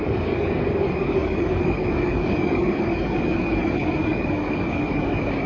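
Moscow metro train pulling into the station, its running noise filling the platform, with a steady high whine and a lower hum that slowly falls in pitch as the train slows.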